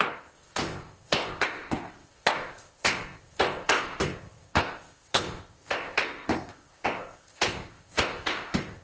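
Shoes stepping and stamping on a wooden floor in flamenco tangos marking footwork: a run of sharp knocks, about two to three a second, in an uneven dance rhythm.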